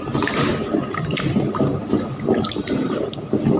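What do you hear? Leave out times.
Water sloshing and bubbling in a pot of hot water where whole cabbage heads are being blanched before freezing, as a metal spoon turns the leaves. A few sharp clicks come now and then.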